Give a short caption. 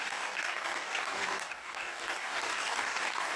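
Large audience applauding: a steady wash of clapping.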